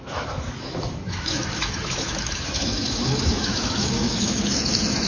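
Automatic sensor faucet running water into a bathroom sink over a soaped hand, starting about a second in and then flowing steadily.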